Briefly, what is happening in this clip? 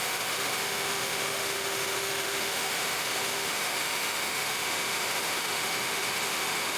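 Corded jigsaw running steadily as its thin blade cuts a curve through a 5/4 wooden decking board.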